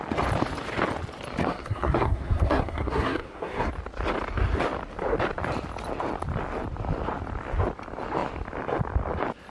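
Footsteps in packed snow at a walking pace, about two steps a second; they turn quieter about nine and a half seconds in.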